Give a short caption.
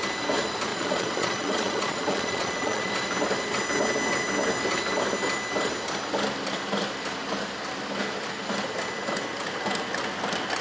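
A Rose packaging machine running, its mechanism clattering steadily with fast, dense ticking.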